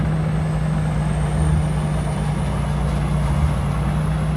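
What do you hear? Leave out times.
Rice combine harvester running steadily, a heavy diesel engine with a low hum and a faint high whine from the machinery.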